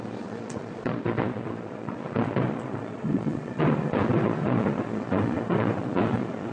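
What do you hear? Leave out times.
Aerial fireworks shells bursting in quick clusters of bangs.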